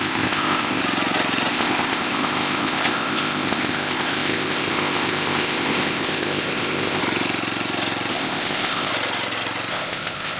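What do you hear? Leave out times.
Small petrol engine of a homemade push mower running steadily at high speed, its fast-spinning blade mowing through tall grass.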